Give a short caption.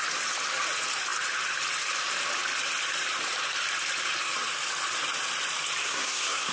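Steady running, trickling water.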